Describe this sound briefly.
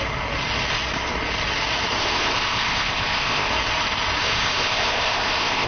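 Hand-held MAPP gas torch burning with a steady hiss as its flame heats a knife blade for differential tempering.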